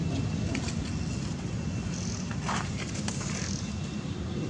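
Steady low outdoor background rumble, with a few faint clicks and a short rustle a little under three seconds in.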